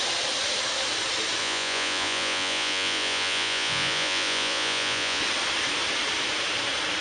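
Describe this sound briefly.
Model trains running on a layout under a steady hiss of room noise.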